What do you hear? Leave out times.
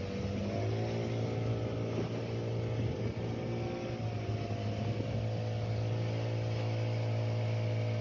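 A small fishing boat's engine running steadily while the boat trolls under way, with water rushing along the hull.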